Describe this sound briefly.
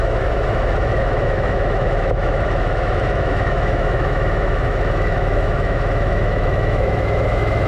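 Harley-Davidson Pan America's Revolution Max 1250 V-twin running steadily under way, its pitch drifting gently up and down with small changes in speed.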